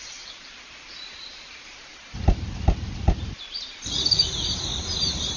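Three sharp clicks about half a second apart, followed a second later by steady high-pitched cricket-like insect chirping that continues.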